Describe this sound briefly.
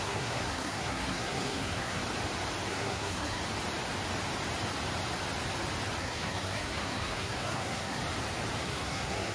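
Waterfall.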